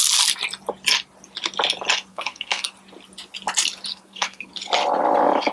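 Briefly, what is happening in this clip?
A person biting into and chewing a crunchy taco in a Hint of Lime hard corn taco shell.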